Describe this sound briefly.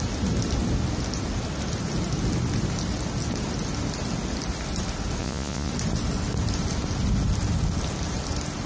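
Thunderstorm: steady rain falling throughout.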